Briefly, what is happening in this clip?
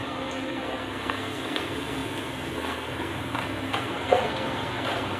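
Moong dal deep-frying in hot coconut oil inside a mesh strainer: a steady sizzle as the oil foams up while the dal's moisture boils off.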